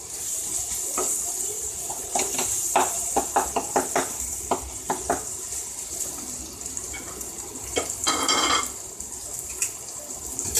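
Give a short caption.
Onion-tomato masala sizzling as it fries in a nonstick pan, with a wooden spatula scraping and tapping against the pan while it is stirred.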